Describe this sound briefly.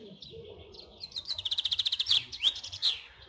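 Several songbirds singing, with phrases of rapid trills and whistles overlapping one another.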